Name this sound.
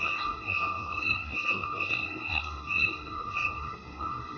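gull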